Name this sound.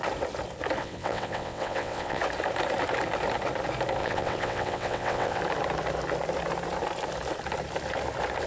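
toy truck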